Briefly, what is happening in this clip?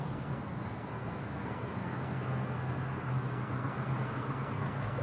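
Steady low engine rumble of road traffic.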